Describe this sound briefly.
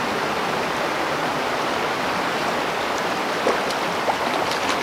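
Steady rush of flowing creek water.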